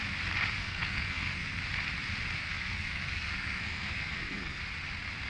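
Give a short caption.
Yamaha FJR1300 motorcycle on the move: steady wind rush on the microphone over a low drone of engine and tyres on a wet road.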